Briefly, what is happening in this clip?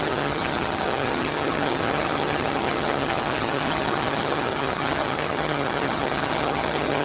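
Steady rumbling and rushing of trains running on the rails at speed, two trains side by side on parallel tracks.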